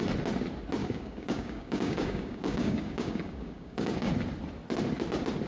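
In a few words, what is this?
fireworks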